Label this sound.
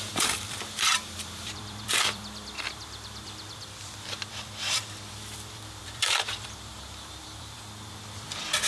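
spade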